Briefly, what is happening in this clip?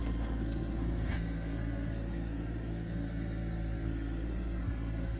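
John Deere 2025R compact tractor's three-cylinder diesel running steadily under load while dragging a landscape rake through loose dirt, with a few sharp clicks.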